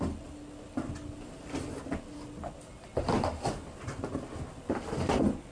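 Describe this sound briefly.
Handling noise from rummaging in a cardboard shipping box and setting down a pack of paper: a run of irregular rustles and knocks.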